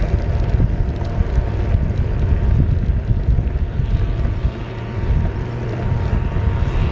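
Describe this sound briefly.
Wind buffeting the microphone of a camera moving along a road, a steady low rumble with faint road and vehicle noise beneath it.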